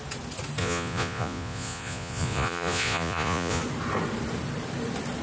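Light handling noise: a few small clicks and rustles as a blender's control circuit board and its wire connectors are handled, most of them about two to three seconds in.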